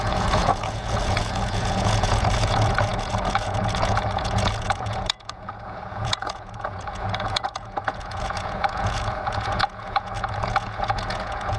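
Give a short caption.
Trek Stache 9 29+ mountain bike tyres crunching over loose rock and gravel on a climbing trail, with a dense, continuous run of clicks and knocks from the stones and the bike rattling.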